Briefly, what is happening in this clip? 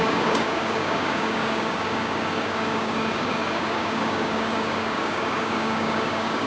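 Steady hum and fan noise from a Kintetsu 30000 series Vista EX express train standing at the platform with its onboard equipment running.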